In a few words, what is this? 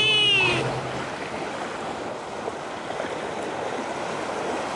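cat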